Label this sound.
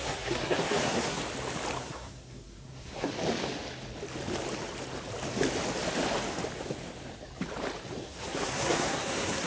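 sea waves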